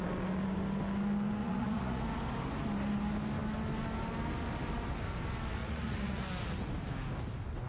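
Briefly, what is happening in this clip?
Onboard sound of a 1600cc race car's engine under hard driving, the revs rising and falling through gear changes.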